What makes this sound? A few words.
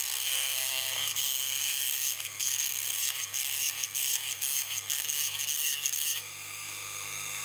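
rotary tool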